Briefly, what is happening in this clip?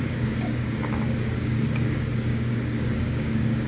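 Steady low machine hum that does not change, with a few faint light clicks.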